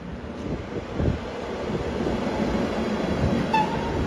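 A freight train running through the station: a steady rail rumble that grows louder, with two brief high-pitched tones near the end.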